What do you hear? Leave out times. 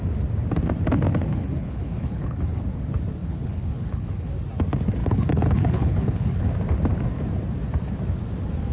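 Aerial fireworks shells bursting in a display.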